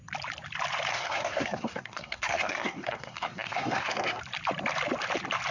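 Muddy puddle water splashing and sloshing as a hand scrubs a plastic toy back and forth in it: quick, continuous splashing that starts about half a second in.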